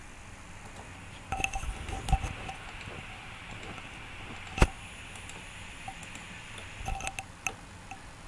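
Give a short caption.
Computer mouse clicking over faint room noise.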